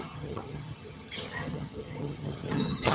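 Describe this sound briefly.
Badminton rackets striking a shuttlecock back and forth in a reverberant sports hall.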